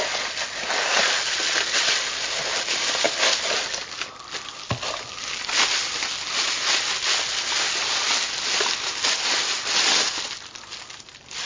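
Plastic bubble wrap crinkling and crackling as it is handled and pulled off a power supply and its cables, dying away near the end.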